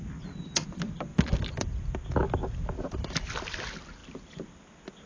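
Wind buffeting the microphone, with sharp clicks and knocks of handling in a kayak as a small bass is unhooked. About two and a half to three and a half seconds in comes a water splash as the fish is let go over the side.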